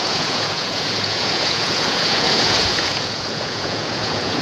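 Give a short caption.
Sea waves washing in and splashing against shoreline rocks.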